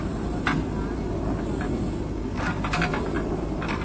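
Diesel engine of a JCB 3DX backhoe loader running steadily while its backhoe bucket digs into soil, with a few short knocks and rattles about a second in, around three seconds in and near the end.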